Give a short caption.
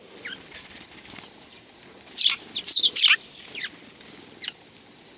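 Eurasian tree sparrows chirping close by.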